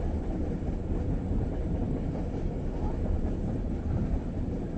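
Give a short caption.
Pakistan Railways passenger train running along the track at speed, heard from beside the moving coaches: a steady, loud rumble of wheels on rails.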